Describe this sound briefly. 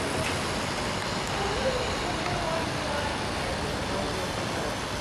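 Steady street traffic noise, cars passing, with faint voices of people nearby.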